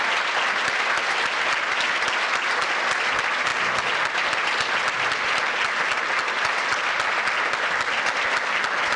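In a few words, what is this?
applause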